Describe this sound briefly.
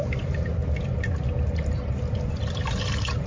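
Kitchen faucet running into a small sink while hands are rinsed under it, over a steady low hum. The water system is making a little noise, which the owner takes as a sign that her water might be running low.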